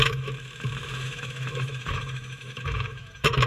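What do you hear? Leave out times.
Quarter midget race car engine idling steadily with a light rattle and occasional knocks.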